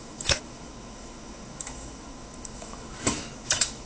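Sharp clicks from working the computer's controls: one loud click about half a second in, then a few fainter clicks near the end.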